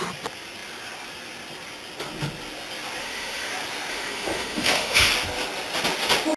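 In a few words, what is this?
censor bleep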